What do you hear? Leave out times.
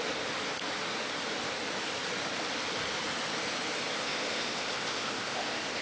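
Small waterfall spilling in thin streams down a rock face: a steady rush and splash of falling water.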